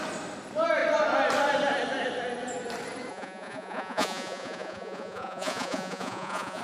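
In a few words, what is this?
badminton racket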